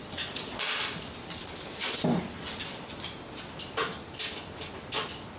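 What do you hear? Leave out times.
Scattered sharp clicks and knocks of metal parts being handled and fitted on a chicken plucker's base.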